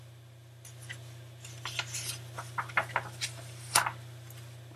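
Pages of a large paperback picture book being turned: a scatter of soft paper rustles and flicks, over a faint steady low hum.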